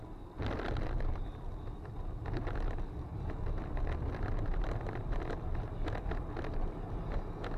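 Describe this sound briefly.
Car driving, heard through a dash cam's microphone inside the cabin.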